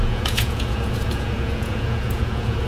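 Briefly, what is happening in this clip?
Trading cards being handled on a desk.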